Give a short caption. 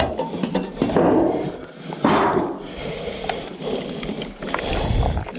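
Handling noise: irregular plastic and metal clicks, knocks and scrapes as a fuel can is capped and set down on a wooden table and a Stihl leaf blower's fuel cap is worked.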